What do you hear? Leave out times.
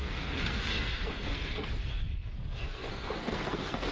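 Freight train of loaded ore hopper cars rolling along the track, its wheels clicking and rattling over the rail joints.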